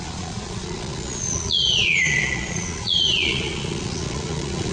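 Two high animal calls about a second and a half apart, each sliding down in pitch.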